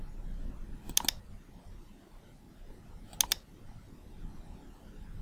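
Two computer mouse clicks, each a quick double tick, about a second in and again about three and a half seconds in, over faint steady background noise.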